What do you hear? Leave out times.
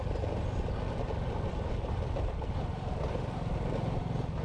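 Motorcycle riding along at a steady pace, its engine running evenly under a constant low rumble.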